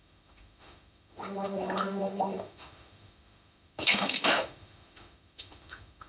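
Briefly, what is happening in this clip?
A person drinking and gargling a mouthful of liquid, with a low gurgle.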